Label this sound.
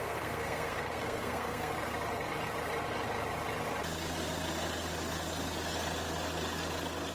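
drilling rig engine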